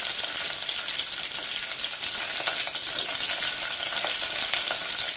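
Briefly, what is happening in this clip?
Green chillies and onion pieces sizzling in hot oil in an aluminium pot, a steady crackling hiss.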